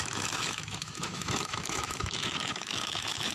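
Gift wrapping crinkling, rustling and tearing as it is pulled open by hand, in a continuous run of crackles.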